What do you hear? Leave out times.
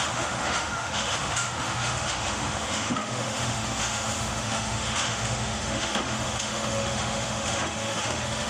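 Hitachi crawler excavator's diesel engine running steadily as the machine pushes its arm against an oil palm trunk.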